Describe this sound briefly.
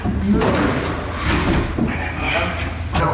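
A heavy pre-built wooden staircase being pushed and shifted into place, giving several knocks and thumps.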